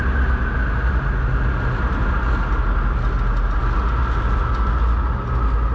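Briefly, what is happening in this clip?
Cable car cabin running along its ropeway, heard from inside the cabin.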